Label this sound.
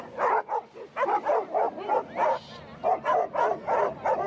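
dog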